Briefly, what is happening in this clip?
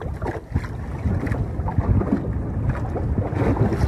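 Wind buffeting the microphone over water lapping against the hull of a small outrigger fishing boat at sea, with irregular knocks and gusts throughout.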